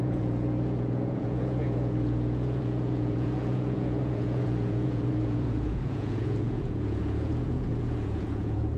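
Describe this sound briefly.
Jet ski engine running steadily at low speed on the water.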